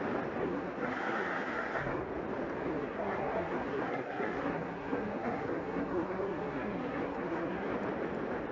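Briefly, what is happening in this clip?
Small surf waves washing onto a sandy beach, mixed with steady wind buffeting the microphone.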